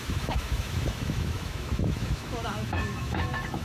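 A few light knocks and clatters of objects being handled, scattered through the moment, with the two loudest close together near the end, over a low rumble.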